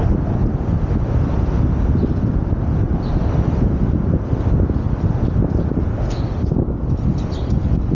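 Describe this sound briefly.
Wind buffeting a helmet-mounted camera's microphone while cycling, over city traffic noise.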